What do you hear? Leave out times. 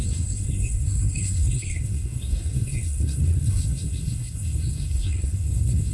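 Riverside ambience: a bird repeats short, falling chirps.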